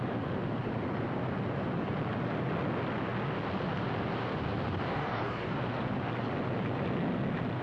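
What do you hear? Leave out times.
Steady rushing noise of strong wind and rough sea, swelling and easing slowly, with no engine tone or voice in it.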